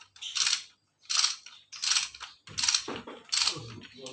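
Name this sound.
ratchet wrench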